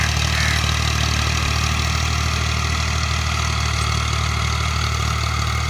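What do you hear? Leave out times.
Al-Ghazi 65 HP diesel tractor engine running steadily under load while pulling a rotavator through the soil, a low drone that slowly fades as the tractor moves away.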